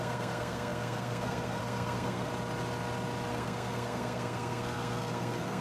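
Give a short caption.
Generac 25 kW standby generator's Fiat propane engine running steadily, a constant hum with a stack of even tones.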